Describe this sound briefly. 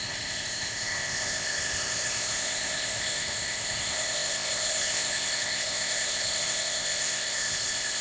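Compressed gas hissing steadily through a cylinder valve, with several steady whistling tones, as helium is fed into a high-altitude balloon.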